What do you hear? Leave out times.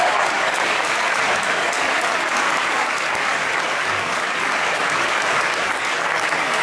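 Theatre audience applauding steadily, a dense continuous clapping.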